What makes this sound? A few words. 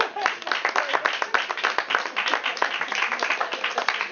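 applause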